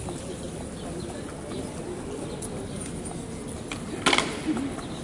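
Outdoor café-terrace ambience in a city square: a steady low murmur of diners' voices, with a sharp clack about four seconds in and a smaller one just after.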